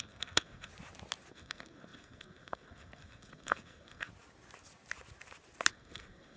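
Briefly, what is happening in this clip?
Screwdriver working the small slotted screw out of the brass body of an antique Miller keyless padlock.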